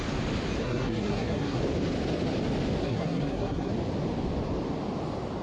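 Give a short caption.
Ocean surf breaking and washing up the beach, with wind buffeting the microphone.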